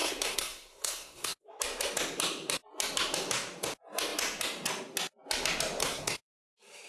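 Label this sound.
magnetic balls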